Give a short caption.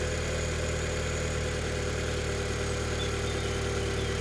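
Audi 2.0 TFSI turbocharged four-cylinder engine running steadily at a raised cold idle while it warms up, just after a new camshaft and timing chain were fitted. The idle is beginning to drop, and the engine sounds good.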